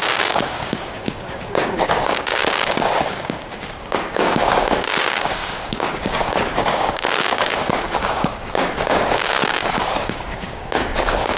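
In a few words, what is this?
firework cake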